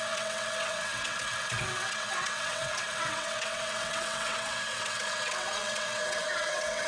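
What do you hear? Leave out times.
Transparent plastic model four-cylinder engine kit running on its small electric motor: a steady whine with rapid clicking of the plastic pistons, crank and valve train.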